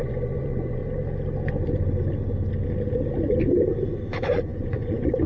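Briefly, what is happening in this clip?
Underwater sound at a boat's net-fouled propeller.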